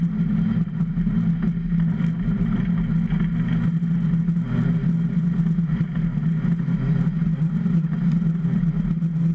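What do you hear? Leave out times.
Steel runners of a Super DN iceboat rumbling over clear ice at speed: a loud, steady low hum with a rough noisy rush over it, unbroken throughout.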